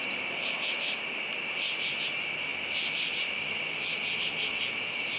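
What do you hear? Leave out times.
A chorus of crickets at night: a steady high trill with a fast pulsing chirring above it, even throughout.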